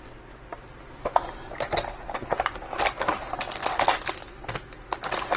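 Cardboard packaging and foil card packs of a 2021 Panini XR Football hobby box being handled as the box is opened and its two packs are lifted out: scattered crinkling, rustling and light clicks, busiest through the middle.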